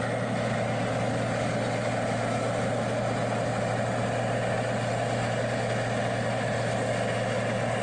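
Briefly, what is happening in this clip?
Gleaner R60 combine's diesel engine running steadily at one constant speed, a deep even drone with no change in pitch or level.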